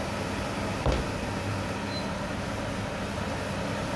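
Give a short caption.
Steady hiss with a low hum as beaten eggs cook in a non-stick frying pan on an induction cooktop.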